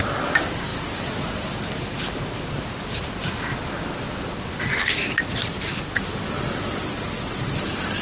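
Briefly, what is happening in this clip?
Handling noise.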